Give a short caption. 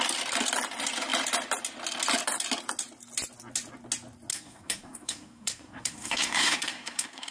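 Royal Sovereign Quick Sort electric coin sorter running, coins clattering through it and dropping into the paper coin wrappers.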